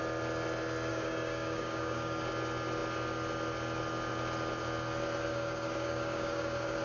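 Electric generator rig running steadily: a loud, even machine hum with several steady whining tones, a few of which shift in pitch about one and a half seconds in.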